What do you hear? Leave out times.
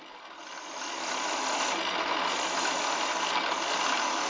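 Brass wire wheel spinning in a drill chuck, scouring baked-on grease off a machine part.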